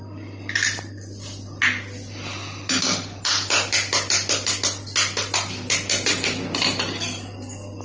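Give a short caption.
Metal spoon tapping on raw eggshells to crack them: a few single taps.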